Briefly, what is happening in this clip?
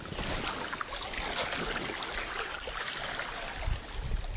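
Wind buffeting the microphone over water lapping and running at a riverbank, an irregular low rumble under a steady hiss.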